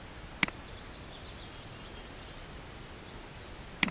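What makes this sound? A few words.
mouse click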